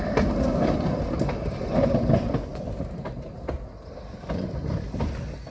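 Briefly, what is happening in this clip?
Baldwin 590, a narrow-gauge Baldwin 4-6-0 tank steam locomotive, working along at low speed.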